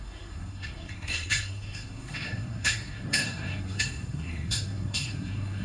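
Plastic spoon knocking and scraping against a ceramic bowl: a string of light clicks over a low steady hum.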